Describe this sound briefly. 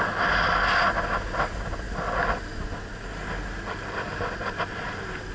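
Chairlift ride heard through a small camera's microphone: steady rustling and wind hiss with scattered small knocks.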